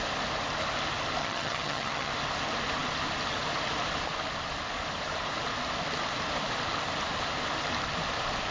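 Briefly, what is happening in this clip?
A shallow rocky stream running over riffles: a steady, unbroken rush of water.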